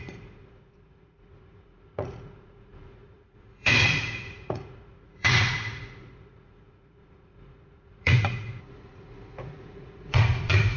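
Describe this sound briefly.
Broad-bladed cleaver chopping on a thick round wooden chopping block: single chops at uneven intervals, some much louder than others.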